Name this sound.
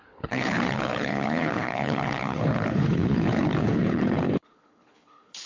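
engine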